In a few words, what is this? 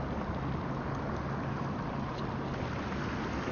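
background noise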